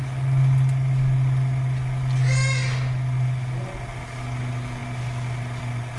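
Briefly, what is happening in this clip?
Nespresso Aeroccino 3 milk frother running with a steady low hum as it heats and froths cream.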